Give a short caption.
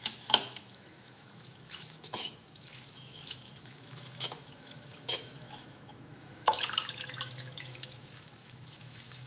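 Cooked noodles being stirred with a metal fork in a stainless-steel mesh strainer sitting in ice water: water sloshing and dripping, with scattered sharp clinks of the fork against the strainer.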